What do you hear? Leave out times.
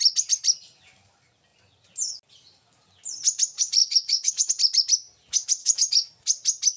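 Male brown-throated sunbird singing.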